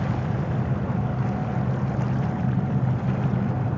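Steady low drone of a ship's or boat's engine over the noise of water and light wind.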